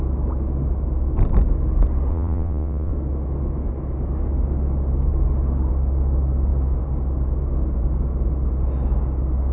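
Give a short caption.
Car cabin noise picked up by a windscreen dashcam while driving.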